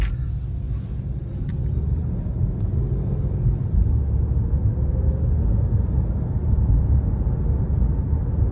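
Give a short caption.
Car cabin road and engine noise while driving: a steady low rumble that slowly grows louder.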